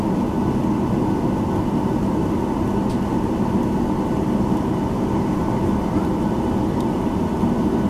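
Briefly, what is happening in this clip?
Steady drone inside the cabin of a Boeing 737-900ER airliner on the ground, a constant hum with several high whining tones held unchanged throughout.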